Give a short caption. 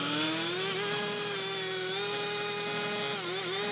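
Hilti gas-powered cut-off saw, its two-stroke engine at high revs and its abrasive disc cutting through old cast-iron sewer pipe.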